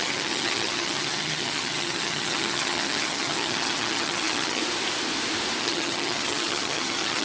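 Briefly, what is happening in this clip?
Heavy rain pouring down steadily onto a flooded paved lane, an even, unbroken hiss of falling and splashing water.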